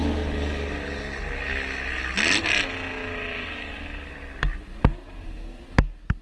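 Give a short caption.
A motor vehicle goes past fast at close range.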